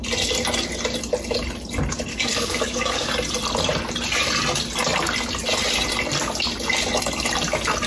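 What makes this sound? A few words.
liquid pouring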